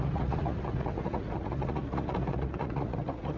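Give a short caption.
Automatic car wash heard from inside the car.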